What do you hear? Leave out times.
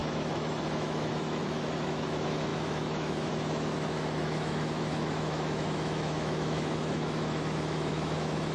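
Cessna light aircraft's piston engine and propeller heard from inside the cabin in steady flight: a constant low drone over a loud rush of air.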